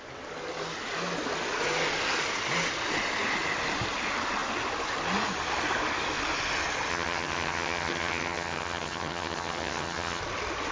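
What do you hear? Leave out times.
Creek water rushing over a shallow rocky riffle, mixed with the running of a small RC jet boat's electric motor and jet drive.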